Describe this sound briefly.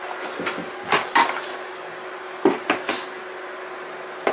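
Scattered light clicks and knocks from bark-chip substrate and a metal snake hook in a plastic tub as a cobra moves.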